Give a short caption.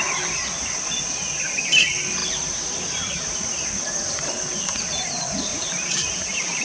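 Outdoor nature ambience: a steady high-pitched insect drone.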